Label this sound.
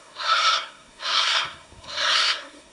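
fowl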